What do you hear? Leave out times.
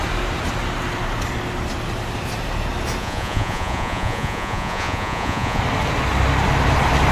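Road traffic: cars passing along a street, the noise swelling and fading several times.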